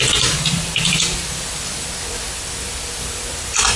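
Computer keyboard typing: a few quick keystrokes in the first half second, a couple more about a second in, then a short run of keys near the end, with quiet between.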